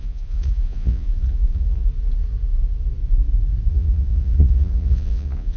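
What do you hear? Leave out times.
Low road and tyre rumble inside the cabin of a moving Nissan Leaf electric car. It grows louder as the car picks up speed, with a few short knocks over bumps in the road.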